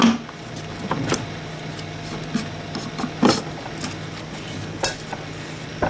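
Lid of a Thermomix TM5 mixing bowl set back in place with a clack, then a few light, separate clicks and knocks as the machine is handled.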